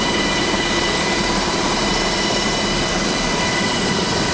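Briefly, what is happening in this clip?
Coast Guard Jayhawk helicopter running: steady loud engine whine and rotor noise, heard from inside the cabin.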